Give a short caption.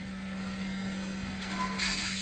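Concrete poker vibrator running in wet concrete with a steady, unbroken hum.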